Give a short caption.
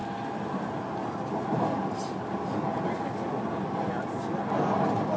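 Onboard running sound of a JR Kyushu 305 series electric train in its motor car.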